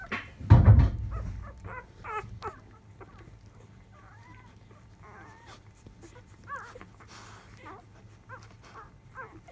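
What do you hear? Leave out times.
Newborn Labrador retriever puppies, five days old, squeaking and whimpering in short high chirps while they nurse.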